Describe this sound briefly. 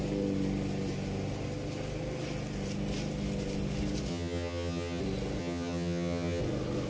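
Petrol walk-behind rotary lawn mower engine running steadily while cutting grass.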